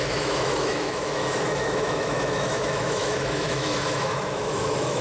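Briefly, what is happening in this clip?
Steady mechanical hum and whine of a parked Boeing 747-400 and its ground equipment at the gate.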